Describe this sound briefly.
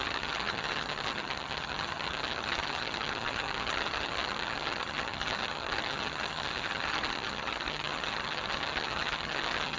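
Steady rush of rain on a car and its tyres on a wet road, heard from inside the cabin.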